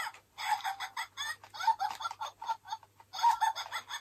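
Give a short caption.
Shrill, chattering cackle of rapid short squawks: the giggling laugh of Salacious Crumb, the Star Wars creature, given as the answer of a Salacious Crumb figure.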